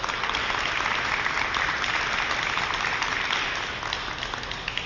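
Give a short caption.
Audience applauding.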